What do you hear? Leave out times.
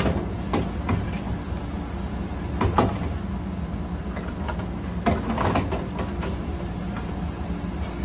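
Parts and wiring being handled and slid back into place inside a slot machine's lower cabinet.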